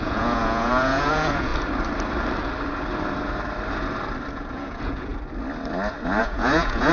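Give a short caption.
Yamaha YZ125 single-cylinder two-stroke dirt bike engines revving up and down while riding.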